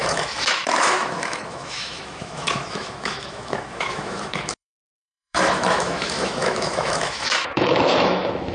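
Skateboard on concrete: wheels rolling, with sharp clacks and knocks of the board. About seven and a half seconds in comes the loudest clack, the board landing a frontside full cab, and the wheels roll on and fade. A brief dead silence falls a little past halfway.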